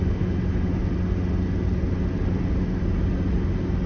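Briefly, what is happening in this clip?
Car driving at steady speed, heard from inside the cabin: a steady, even low drone of engine and road noise.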